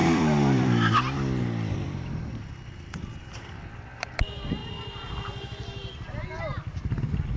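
CBZ 150 motorcycle's single-cylinder engine, its pitch falling steadily over about two seconds as the revs drop, then running lower. There are a few sharp clicks midway and a laugh at the start.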